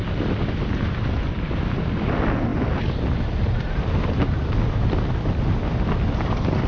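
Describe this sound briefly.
Wind buffeting the microphone on a fast downhill mountain bike run, a steady low rush.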